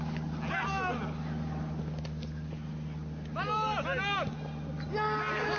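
Men shouting calls during football play: a short shout about half a second in, a louder run of shouts around three and a half seconds in and more near the end. Under them runs a steady low hum.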